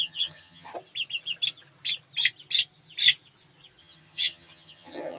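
Lasani Aseel chicks peeping: quick runs of short, high notes, three to five at a time, loudest in the middle. A brief lower, rougher sound comes near the end.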